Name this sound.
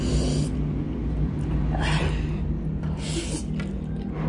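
fork and pan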